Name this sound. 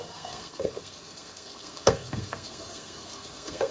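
tap water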